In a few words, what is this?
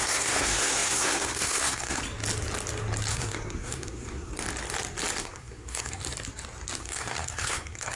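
plastic bag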